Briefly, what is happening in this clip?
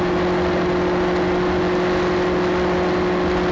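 Motorcycle engine running at a steady cruise, its pitch holding nearly constant, under a steady rush of wind and road noise.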